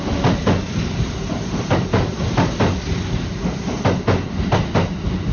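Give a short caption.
Kintetsu 3200 series electric train running past close by, its wheels clattering over rail joints in quick clickety-clack beats.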